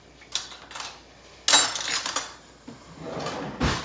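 Kitchen handling noises: a few light clicks and knocks, a louder rattling scrape near the middle, and a dull thump near the end as containers and utensils are moved about on a counter.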